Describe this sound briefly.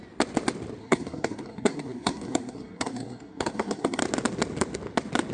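Aerial fireworks display firing in a dense, continuous barrage of rapid bangs and crackling.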